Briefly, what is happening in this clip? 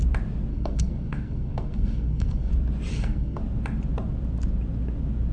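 Computer keyboard keys and mouse buttons clicking as someone works at a computer.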